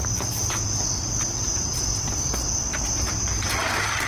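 Steady high-pitched chorus of crickets over a low hum, with a few faint clicks and a burst of rustling noise near the end.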